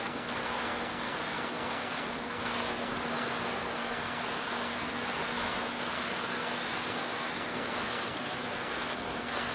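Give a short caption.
The propeller and motor of a Beta 1400 RC plane running steadily in flight, heard from its onboard camera as a constant drone over loud wind rush.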